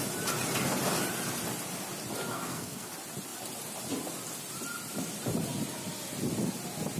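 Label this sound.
wind and rain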